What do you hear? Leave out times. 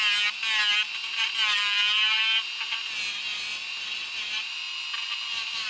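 A gouge cutting a spinning lid on a Powermatic 3520B wood lathe, heard sped up, so it comes across as a high, warbling screech that swells and fades with each pass.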